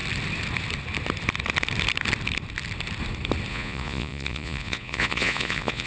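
Typhoon wind buffeting the microphone in a low rumble, with rain striking the camera in many sharp ticks.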